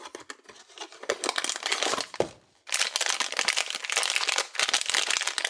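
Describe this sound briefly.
Light rustling and crackles of a small cardboard blind box being opened.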